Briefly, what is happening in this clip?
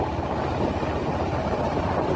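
Dual-sport motorcycle engine running steadily under way on a dirt road, heard from the bike's own handlebars.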